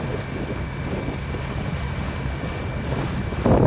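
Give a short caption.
Wind buffeting the microphone over choppy open water, with waves lapping.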